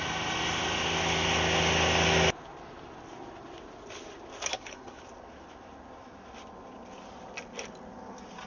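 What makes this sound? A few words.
tractor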